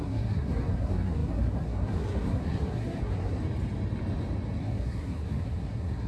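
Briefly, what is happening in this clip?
Freight train cars rolling past, a steady low rumble of steel wheels on rail.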